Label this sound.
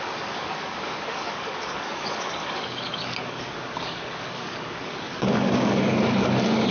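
wood fire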